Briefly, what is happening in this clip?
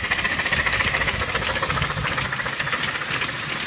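Oil-fired 9-inch gauge live steam locomotive running with a train of riding cars, heard close up as a steady mechanical running sound.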